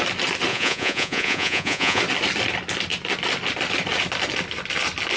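Rapid, continuous clicking and scraping of a utensil beating cake batter in a mixing bowl.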